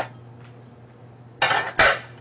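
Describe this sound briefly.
A metal utensil clinking and scraping against a frying pan as food is stirred, in scattered short knocks over a steady low hum.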